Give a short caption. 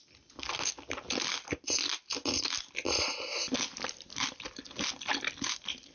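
Close-miked eating sounds: wet chewing and crunching of a mouthful of spicy boiled seafood such as octopus and shellfish. It comes in dense runs of sharp clicks and crackles.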